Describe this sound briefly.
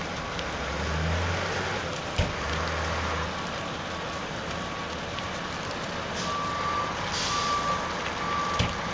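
Fire engine at a working house fire: a steady wash of engine and fire noise.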